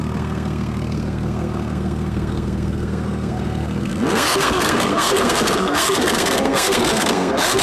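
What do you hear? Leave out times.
Porsche 992 GT3 RS's naturally aspirated flat-six, fitted with a straight-piped exhaust, idling steadily.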